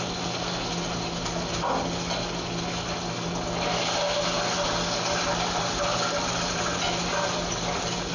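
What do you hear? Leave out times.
Battered whiting pieces frying in hot oil: a steady sizzle.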